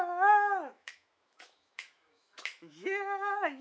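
A man vocalizing a long drawn-out, wavering note that falls away about a second in, followed by four sharp clicks spread over the next two seconds, then a shorter vocal note near the end.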